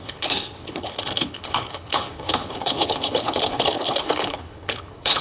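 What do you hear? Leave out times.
Socket wrench ratcheting on the lug nuts of a power wheelchair's drive wheel: runs of quick metallic clicks with a few sharper knocks of metal on metal.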